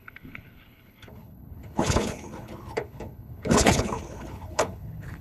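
Walk-behind lawnmower's small gasoline engine being pull-started to check for spark: two loud pulls of the recoil starter about one and a half and three and a half seconds in, with a low steady engine sound after them.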